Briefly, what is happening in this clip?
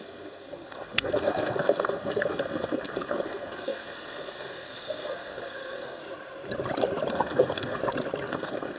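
Scuba diver breathing through a regulator underwater: a hissing inhalation with a faint whistle alternates with a burst of bubbling exhalation, in a slow rhythm of about five breaths.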